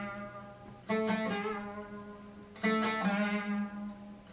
neoscenes: ethernet orchestra performance ambiance
Marrickville New South Wales, Australia